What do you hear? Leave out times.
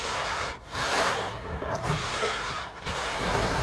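Soap-soaked sponge squeezed and kneaded by gloved hands in a basin of thick foam: wet squishing with crackling lather, swelling and easing with each squeeze.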